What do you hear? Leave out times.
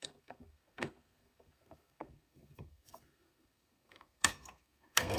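Metal clicks, clinks and knocks as a drill bit is fitted and tightened in a drill press chuck with a chuck key.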